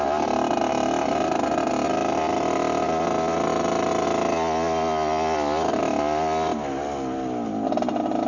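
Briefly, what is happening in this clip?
Dirt bike engine running as the bike is ridden.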